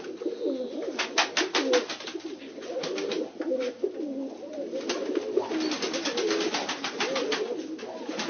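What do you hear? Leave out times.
A flock of domestic pigeons cooing continuously in a loft, many birds overlapping.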